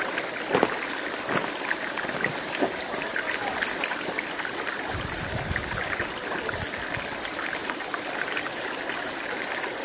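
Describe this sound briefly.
Geothermal hot-spring pond bubbling and gurgling.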